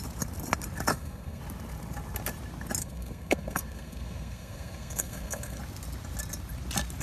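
Scattered sharp metal clinks and clicks from a lidded steel pot and its handle being handled as it is taken off the small wood-fired firebox, the loudest at the very start, over a low steady rumble.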